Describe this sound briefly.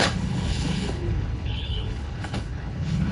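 Cardboard parcel being handled and opened.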